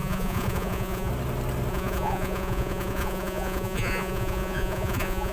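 Fishing boat's engine running steadily, a low hum with a held tone. About three and a half seconds in comes a short splash as a thrown fish hits the water.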